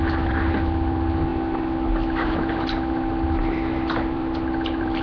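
A few light clicks and taps from a vape mod and its atomizer being handled, scattered over a steady electrical hum.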